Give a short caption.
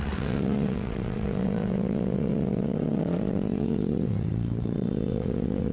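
Street traffic heard from a moving bicycle: motor vehicle and motorcycle engines passing, their pitch rising and falling.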